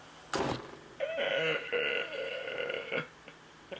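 A short, sharp throaty burst about half a second in, then a drawn-out, pitched vocal sound from a man's throat lasting about two seconds.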